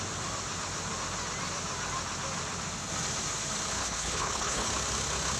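Diesel engine of a stopped bus idling with a steady low rumble, heard from inside the cabin.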